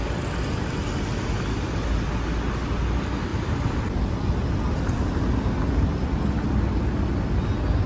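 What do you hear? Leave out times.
City street traffic.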